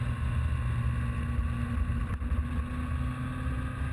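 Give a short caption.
A vehicle's engine running steadily under way, loud and close, its pitch drifting slowly up and down a little without any hard revving.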